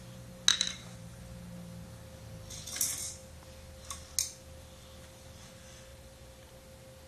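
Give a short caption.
Scattered clicks and clatters of screwdrivers and toy tools knocking against a tiled floor, a plastic toolbox and a small bike, with two sharp knocks.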